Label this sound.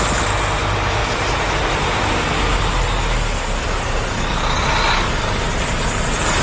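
truck engine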